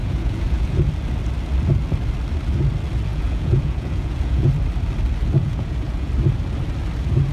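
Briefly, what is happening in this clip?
Heavy rain beating on a car's roof and windshield, heard from inside the cabin, over the steady low rumble of the car creeping through floodwater.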